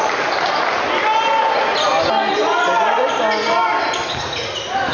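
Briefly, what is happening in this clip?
Basketball dribbled on a hardwood gym court during live game play, with players and spectators shouting over one another throughout.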